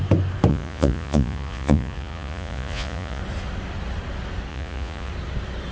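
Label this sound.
truck tires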